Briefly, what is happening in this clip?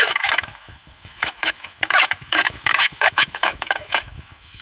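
A metal utensil stirring noodles in a metal mess tin.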